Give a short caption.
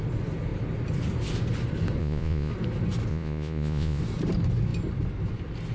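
Car driving, heard from inside the cabin.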